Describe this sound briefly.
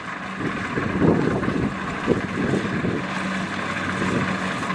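Small tractor's diesel engine running steadily.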